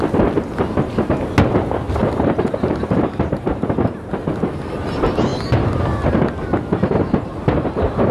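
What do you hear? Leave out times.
Aerial fireworks shells bursting in rapid succession: a dense, unbroken run of overlapping booms and sharp bangs.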